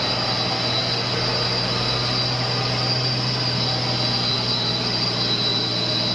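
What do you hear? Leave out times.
Diesel engine of a loaded Mitsubishi Fuso 220PS dump truck running close by at a steady pitch.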